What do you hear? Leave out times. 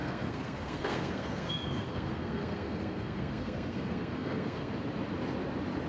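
Freight train of tank cars and boxcars rolling steadily past.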